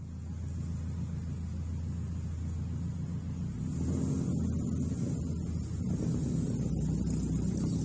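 Ford Fiesta Mk7's engine and exhaust running with a steady low drone, growing fuller and louder about three and a half seconds in as the car moves off.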